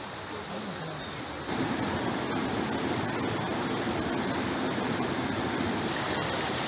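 Shallow stream running over stones: a steady rush of water that comes in suddenly about two seconds in. Before it, quieter outdoor background with faint voices.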